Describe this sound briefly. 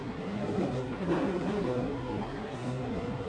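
JR West 221-series electric train running at speed, heard from inside the passenger car: a steady rumble of wheels on rail, with irregular clacks as the wheels cross rail joints.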